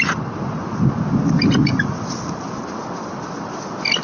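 Bald eagle giving faint, high-pitched chittering calls in short bursts of quick notes: just after the start, about one and a half seconds in, and again near the end. Soft rustling of nest material runs under the calls.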